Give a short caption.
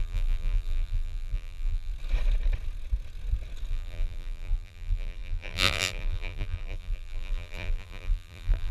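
Mountain bike rolling fast down a dirt trail, with a steady low rumble of wind on the microphone and the bike's tyres and frame rattling over the bumps.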